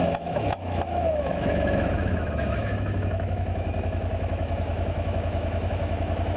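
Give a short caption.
Can-Am 650 XMR ATV's V-twin engine running on the move, its speed rising and falling, with sharp knocks and rattles from the bumps.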